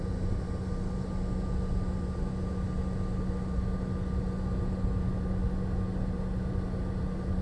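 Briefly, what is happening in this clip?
Airliner engines and cabin rumble heard from inside the cabin as the plane rolls down the runway: a steady low rumble with a constant hum.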